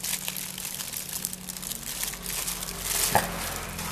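Plastic bag packaging crinkling and rustling as a router's power adapter and accessories are handled and lifted out of their cardboard box, with one sharper click or knock about three seconds in.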